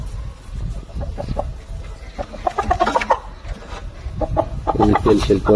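A rooster held in the hands clucking in quick runs of short notes, strongest about two and a half seconds in.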